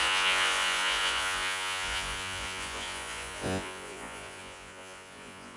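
Ground masala paste freshly added to hot oil in a frying pan, sizzling and dying down steadily. A short low rasp comes just before three and a half seconds in.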